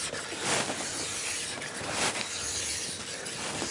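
Extra-coarse 100-grit sharpening stone, held in a side-edge file guide, rubbed back and forth with pressure along a ski's steel side edge, in repeated strokes. The edge is being softened, with case hardening and burrs ground off.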